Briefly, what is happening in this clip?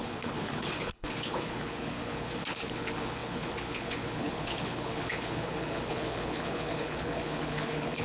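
A cat pawing and batting at a window while chasing a house fly.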